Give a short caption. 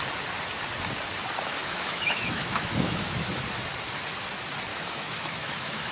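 Steady, even outdoor hiss.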